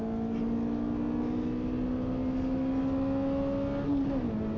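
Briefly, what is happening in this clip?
Honda Del Sol's B16 four-cylinder engine pulling hard at high revs, heard from inside the cabin.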